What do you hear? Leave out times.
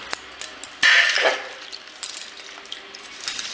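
Stainless-steel dishes clinking and clattering as garlic cloves are washed by hand in a steel bowl and handled around a steel mixer-grinder jar.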